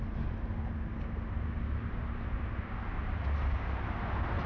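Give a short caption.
City street traffic: a steady low rumble.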